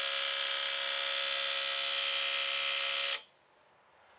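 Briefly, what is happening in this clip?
A power tool's motor runs: a few short blips.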